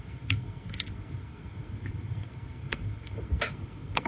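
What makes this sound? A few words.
breadboard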